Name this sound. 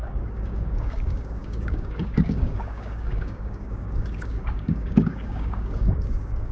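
canoe paddle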